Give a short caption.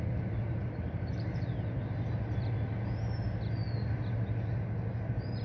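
A steady low hum with birds calling over it.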